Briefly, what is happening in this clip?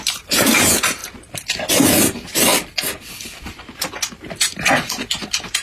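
A man slurping and chewing noodles close to the microphone: quick wet mouth clicks throughout, broken by several short, loud slurps and puffs of blowing on the hot noodles.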